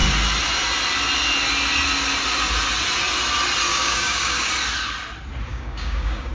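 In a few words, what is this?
rushing noise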